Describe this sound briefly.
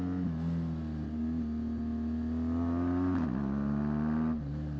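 2017 BMW R1200 GS Rallye's boxer-twin engine through its stock exhaust, heard from the rider's seat. The revs rise and fall repeatedly.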